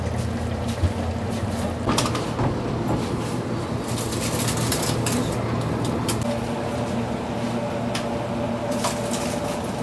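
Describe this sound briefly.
Kitchen ambience: a steady machine hum from kitchen equipment.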